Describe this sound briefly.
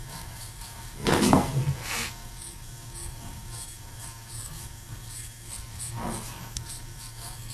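Pencil scratching on drawing paper as short lines are drawn between points.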